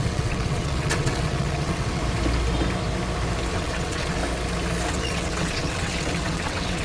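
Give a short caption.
Hot oil bubbling and sizzling in a wok as food deep-fries, over a steady low hum, with metal tongs clicking sharply against the steel strainer and rack a few times.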